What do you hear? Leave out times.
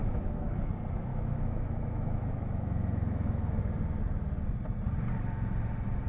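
Kawasaki Versys 650 parallel-twin engine running at steady highway speed under a constant rush of wind and road noise.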